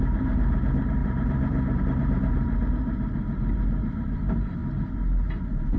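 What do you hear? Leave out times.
A truck's diesel engine heard from inside its cab, running loud and steady at low revs as the truck creeps forward at walking pace.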